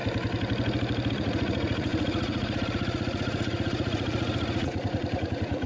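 Farm motorbike engine running steadily at low revs, with an even rapid pulse.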